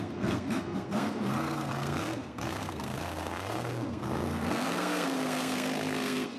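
Mega mud truck's engine revved hard up and down over and over, then held at high revs for about a second and a half before backing off near the end. Spinning mud tires throw a constant hiss and spatter of mud under it.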